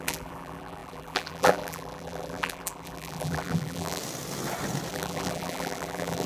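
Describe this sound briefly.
Skateboard wheels rolling on paved ground.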